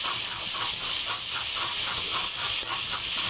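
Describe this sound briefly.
Cauliflower and potato pieces frying in oil in a metal kadhai with a steady sizzle, while a metal spatula scrapes the pan in repeated short strokes as they are stirred.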